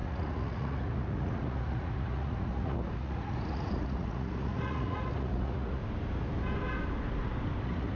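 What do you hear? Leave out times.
Steady city traffic noise heard from a bike moving along the street, with vehicle horns tooting several times.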